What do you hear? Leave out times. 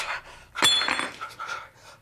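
Two men in a strangling struggle as one is throttled with a bicycle U-lock: loud straining grunts, choking gasps and thumps.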